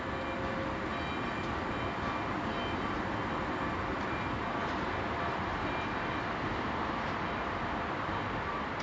Národní, Praha-Nové Město, Czechia - Noon bells from the Saint Voršila monastery on the Václav Havel square
The bell from the turret of the nearby monastery of Saint Voršila sounded today unusually clear, accompanied by a steady rumbling of a lonesome skater and sometimes intervened by deep humming of almost empty trams.